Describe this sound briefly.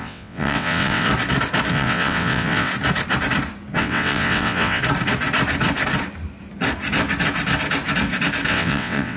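A coin scraping the coating off a scratch-off lottery ticket in quick, rapid strokes.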